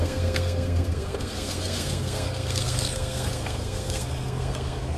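A steady low hum that steps up slightly in pitch about two seconds in, with light rustling and handling noises as a plastic shopping bag is packed into a backpack.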